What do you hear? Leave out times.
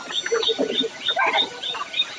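A small animal's rapid, regular chirping call.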